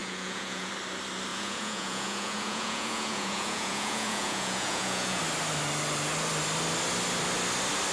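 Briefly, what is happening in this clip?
Turbocharged diesel engine of a John Deere limited pro stock pulling tractor revving up at the line.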